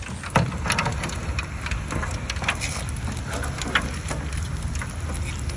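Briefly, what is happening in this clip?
Hot oil sizzling and crackling with many small scattered pops as pork belly fries in a disposable aluminum tray.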